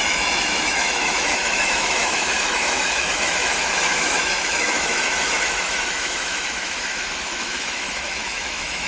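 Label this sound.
freight train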